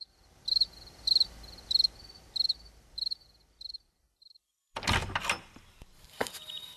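Insect chirping, short high chirps about two a second, fading out over the first four seconds. After a brief pause, a door opens with a latch click and a thunk, followed by a few more knocks and rattles.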